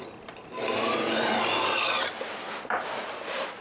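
Kitchen knife blade pushed across a whetstone at a 15-degree angle, its 3D-printed plastic guide sliding on the stone: a rasping stroke starts about a second in and rises over a second and a half. About three seconds in there is a sharp click, followed by a softer scrape.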